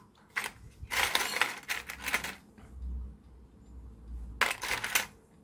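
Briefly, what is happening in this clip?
Small hard 3D-printed plastic propellers and gears clicking and clattering against each other and the plastic tub as hands rummage through them, in several short bouts.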